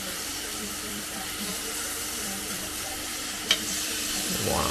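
Steaks sizzling on the grate of a Power XL Smokeless Indoor Electric Grill: a steady sizzle over a low steady hum, with one sharp tap about three and a half seconds in.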